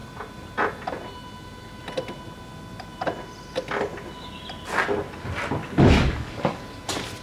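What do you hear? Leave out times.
Land Rover Discovery 3's fuel system being primed as the ignition is cycled: a string of sharp clicks and knocks.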